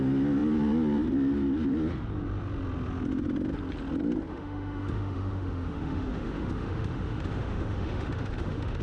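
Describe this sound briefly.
Dirt bike engine ridden off-road at an enduro, revving up and falling back over and over as the throttle is opened and closed, with its pitch wavering.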